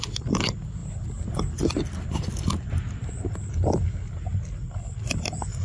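A macaque biting and chewing at a snack held in a plastic packet: scattered crunches and crinkly clicks, irregular, the loudest just under half a second in.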